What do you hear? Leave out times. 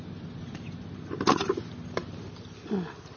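Outdoor ambience: a steady high-pitched insect drone over a low rumble. A few short sharp knocks break in.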